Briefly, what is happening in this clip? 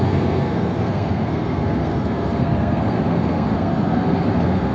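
Steady rushing ambient noise, even throughout, with no distinct events.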